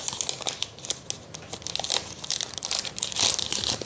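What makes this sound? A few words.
booster pack wrapper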